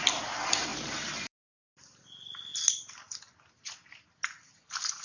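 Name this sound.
footsteps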